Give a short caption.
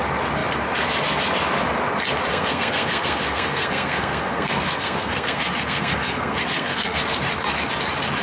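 Gloved hands rolling minced meat into balls between the palms: a continuous rubbing of thin disposable gloves against each other and the meat, with a couple of short clicks.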